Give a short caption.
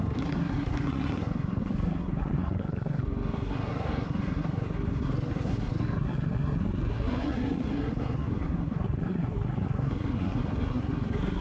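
Dual-sport motorcycle engines running, the camera rider's Honda CRF450RL single-cylinder four-stroke loudest.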